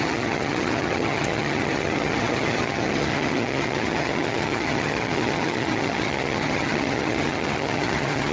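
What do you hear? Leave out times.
Steady rush of a shallow river running over rocks and small rapids.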